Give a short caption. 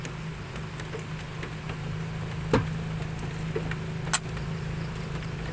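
Light rain: scattered drips and ticks over a soft patter.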